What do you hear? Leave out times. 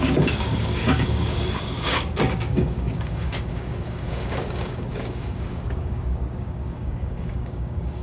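Cordless drill running in two runs, driving screws through a metal electrical enclosure's mounting holes into the wall.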